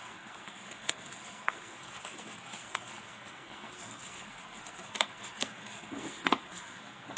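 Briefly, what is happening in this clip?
A cardboard mouse box being opened and the mouse in its clear plastic wrap slid out and unwrapped.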